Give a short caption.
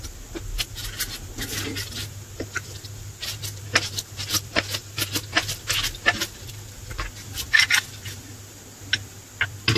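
A 3D-printed plastic rear sight press with a pistol slide in it, handled with gloved hands: scattered light clicks and plastic knocks.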